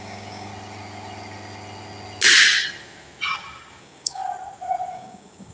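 Single-phase motor and its energized contactor giving a faint steady mains hum, then a sharp clack about two and a half seconds in as the selector switch is turned to zero and the contactor drops out; the hum stops as the motor is switched off, and a few faint clicks follow.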